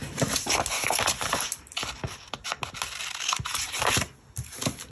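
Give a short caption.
Scissors snipping a paper sticker flush along the edge of a planner page, among crisp paper rustling and handling.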